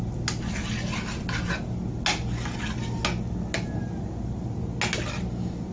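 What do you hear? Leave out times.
A metal spoon stirring and scraping a thick creamy mixture around a metal wok.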